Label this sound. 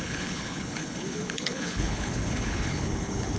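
wind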